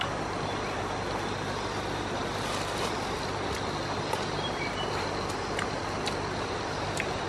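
Steady rainforest ambience, an even hiss, with a few short high chirps and scattered small clicks, the sharpest about four seconds in, as a small wild fruit is pulled apart by hand and eaten.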